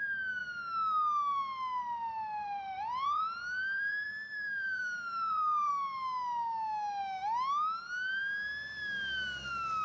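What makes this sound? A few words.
fire engine siren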